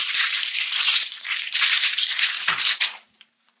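Clear plastic packaging bags crinkling and rustling as they are handled and a hair bundle is pulled out, stopping about three seconds in.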